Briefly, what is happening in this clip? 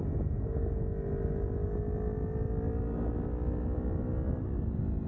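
Kawasaki Ninja 250R's parallel-twin engine running at road speed.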